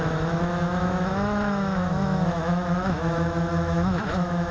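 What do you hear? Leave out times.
Blade 350 QX quadcopter's four brushless motors and propellers buzzing, heard from the aircraft itself; the pitch wavers and several tones cross and beat against one another as the motors change speed to steer.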